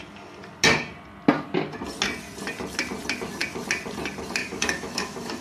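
Metal wire whisk beating custard mix into hot milk in a steel saucepan. Its wires clack rapidly against the pan, with a sharp clink about a second in.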